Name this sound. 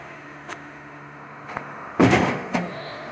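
car bodywork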